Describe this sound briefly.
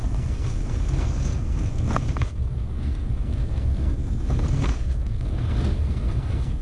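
Off-road vehicle driving along a sandy desert dirt track: a steady low rumble of engine, tyres and wind.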